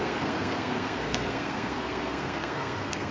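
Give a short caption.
City street traffic under a railway bridge: the steady rumble of a tram and passing cars, with a few faint ticks.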